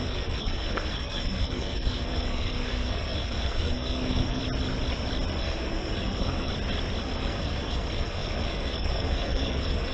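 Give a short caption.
Night insects chirping, crickets among them: a steady high trill.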